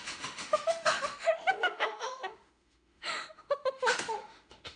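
A girl laughing loudly in rapid bursts, with a short break about two and a half seconds in before the laughter picks up again.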